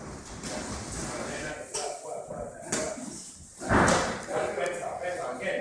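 Dull thuds of strikes landing on heavy punching bags, several of them about a second apart, the loudest about four seconds in, with voices in the room.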